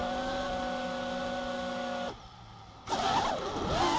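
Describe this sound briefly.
FPV freestyle quadcopter's brushless motors and Gemfan propellers whining steadily, heard from on board the quad.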